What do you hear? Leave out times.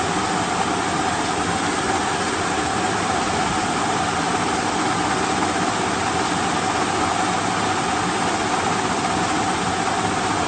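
Steady machine hum with one constant mid-pitched tone over an even hiss, unchanging throughout.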